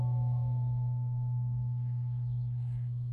H2Orchester des Mobilen Musik Museums - Instrument Wassergong - temporärer Standort - VW Autostadt
weitere Informationen unter